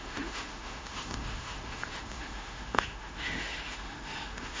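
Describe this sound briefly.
Scattered crunches and snaps of dry twigs, pine needles and pine cones on the forest floor, under an RC crawler's tyres and footsteps.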